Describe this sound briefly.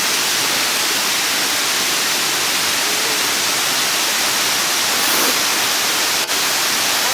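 A steady rushing hiss of stream water pouring over a rock slab at the lip of a small waterfall.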